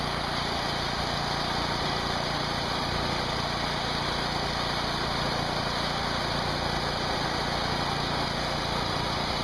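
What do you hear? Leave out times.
Pressure washer running steadily: the drone of its small engine under the hiss of the high-pressure water jet spraying into the disks of a boundary-layer Tesla turbine.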